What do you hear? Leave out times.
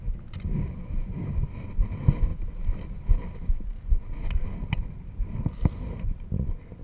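Via ferrata climbing gear in use: carabiners clicking and scraping along the steel safety cable, with irregular sharp clicks and knocks and a few short rasping scrapes over a constant low rumble of handling noise on a body-worn camera.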